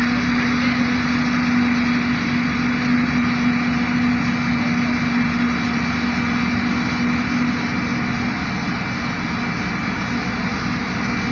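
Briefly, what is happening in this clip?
New Holland FX58 self-propelled forage harvester running steadily while chopping maize, with the engine of the tractor pulling the trailer alongside mixed in: a steady drone with a constant hum.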